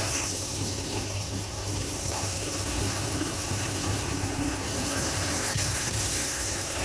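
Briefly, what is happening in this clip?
Nissan Fuga 350GT's 3.5-litre VQ35DE V6 idling steadily with the bonnet open.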